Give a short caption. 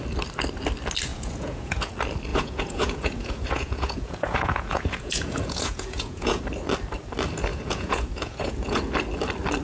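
Close-miked chewing and crunching of rice and fried food eaten by hand, with many irregular sharp crunches throughout.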